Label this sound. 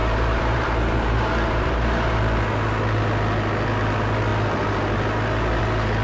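tractor engine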